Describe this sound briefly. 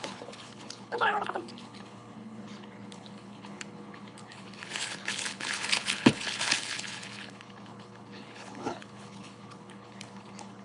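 A cat meowing.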